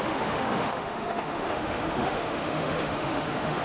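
Steady road traffic noise on a busy city street.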